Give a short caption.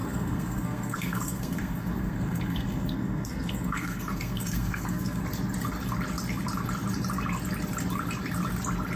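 Gasoline trickling from a hose into a plastic bucket of fuel, pumped through the fuel line by a 12-volt electric fuel pump that hums steadily underneath. The flow is slower than it should be: the line from the rusty tank is clogged.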